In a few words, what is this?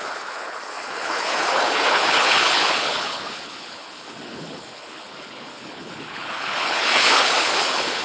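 ocean waves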